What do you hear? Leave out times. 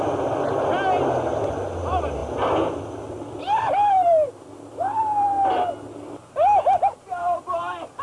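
A motorboat engine running steadily.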